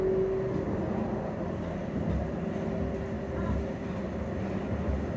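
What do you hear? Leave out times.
Edinburgh tram (CAF Urbos 3) running, heard from inside the passenger saloon: a steady rumble of wheels on rail with the whine of the electric traction drive.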